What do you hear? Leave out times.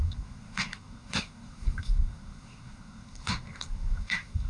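A spoon stirring a thick cream-cheese dip in a mixing bowl.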